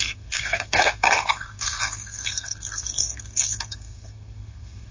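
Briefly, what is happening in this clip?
Hands handling a small plastic slime tub and working its contents into a glitter-covered tray: scattered clicks, taps and crackles.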